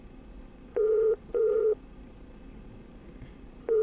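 Telephone ringing in a British-style double ring: two short, steady tones about a second in, then the next pair starting near the end, about three seconds after the first.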